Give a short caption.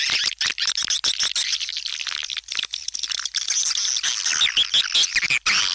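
Recorded swiftlet calls from a 'suara inap' (roosting-call) lure track, the kind played in swiftlet nest houses to attract birds to roost: a loud, unbroken mass of high-pitched chirping and twittering from many birds, labelled as baby swiftlet calls.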